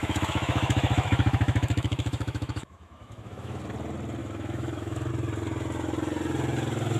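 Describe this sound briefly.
Small step-through motorbike engine running as the bike pulls away, its firing beats evenly spaced.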